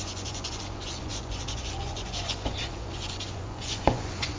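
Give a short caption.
Felt-tip marker writing on paper: a faint run of short scratchy strokes.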